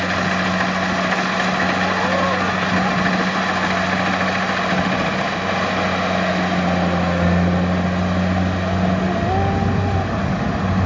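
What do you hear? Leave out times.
Kubota DC70 rice combine harvester's diesel engine running steadily at working speed, a constant low drone, with a tractor's engine running alongside.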